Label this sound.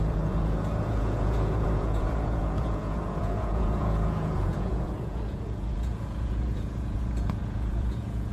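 vehicle engine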